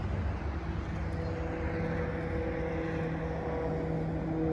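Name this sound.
engine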